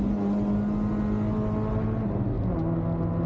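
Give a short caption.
Racing Mazda Miata's four-cylinder engine heard from inside the cabin while lapping the track.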